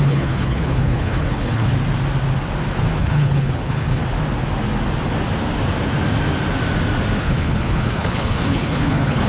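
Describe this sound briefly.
Road traffic: vehicle engines running and passing steadily.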